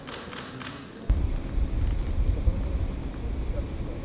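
A few sharp clicks in a quiet room. Then, about a second in, a sudden change to a steady low rumble of wind buffeting the microphone outdoors.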